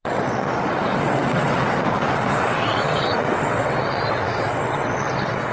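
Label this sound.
ambience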